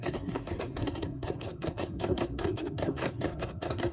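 Baker's Secret stainless steel squeeze-handle flour sifter clicking rapidly, about six ticks a second, as its handle is squeezed over and over to sift cocoa powder; the clicking stops near the end.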